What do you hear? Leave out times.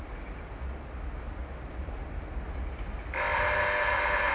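A loud, steady, shrill sound from a train, holding several tones at once.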